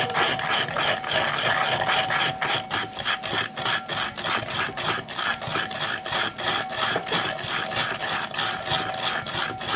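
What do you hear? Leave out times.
Wooden surikogi pestle grinding kinome leaves into miso in a ceramic suribachi, a rapid, steady scraping rub against the bowl's ridged inside.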